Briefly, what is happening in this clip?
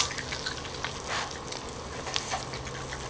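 Cheese and asparagus sizzling faintly on a hot electric grill pan, with scattered small crackles and pops over a low steady hum.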